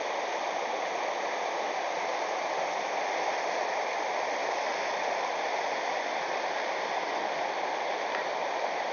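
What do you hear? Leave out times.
Waterfall and stream water rushing steadily, an even wash of noise.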